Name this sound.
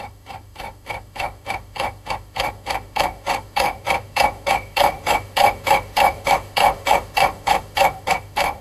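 ticking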